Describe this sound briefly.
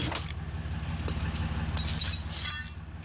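Metal tow gear clanking and rattling in a few bursts as it is handled at the back of a wrecker, over the steady idle of the truck's engine.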